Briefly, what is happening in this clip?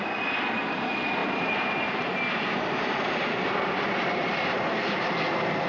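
Twin-engine jet airliners climbing out after takeoff: a steady, loud jet engine noise with a whine that falls slowly in pitch as the aircraft draws away.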